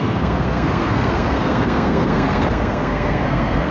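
Steady, even traffic noise from road vehicles, a low rumbling hum with no distinct events.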